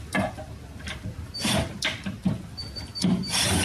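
Screwdriver working at a wooden kitchen-cabinet plinth board: a handful of irregular clicks and knocks with short scraping and rustling, the loudest scrape near the end.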